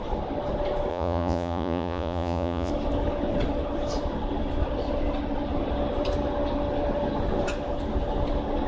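Running noise heard from inside a JR East E231 series suburban electric train car (one fitted with a replaced VVVF inverter) travelling at a steady speed: a continuous rumble of wheels on the rails with a steady hum from the drive equipment, and a few sharp clicks from the track.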